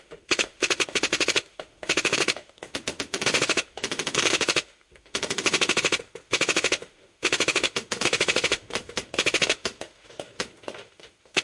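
RAP4 M60 paintball machine gun firing in rapid bursts, a dozen or so short volleys one after another, thinning to scattered single shots near the end.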